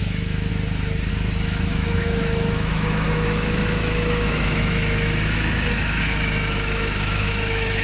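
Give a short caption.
A Lombardini single-cylinder diesel engine on a two-wheel tractor runs steadily under load, pulling a trailer up a muddy slope.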